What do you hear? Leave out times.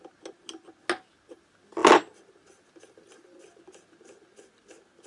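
Hand tools working on a Minarelli AM6 two-stroke engine's ignition side: irregular metallic clicks, knocks and clinks, a run of light ticks, and a few longer scraping rattles as the ignition parts are unbolted and taken off.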